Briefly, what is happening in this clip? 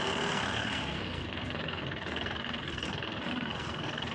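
Mahindra pickup's engine idling steadily.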